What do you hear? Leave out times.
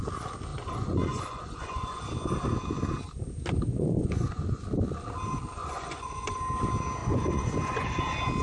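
Brushless motor and drivetrain of an Axial SCX10.2 scale crawler whining as it crawls up rock.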